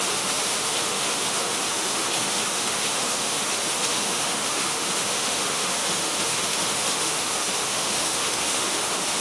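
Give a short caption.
Steady rain, an even hiss of falling drops with fine, scattered patter.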